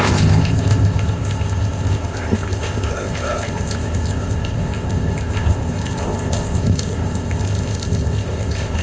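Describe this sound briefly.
A thin stream of water trickling and dripping from the open end of a cut 10-inch PVC condenser-water pipe onto wet gravel, under a steady low hum.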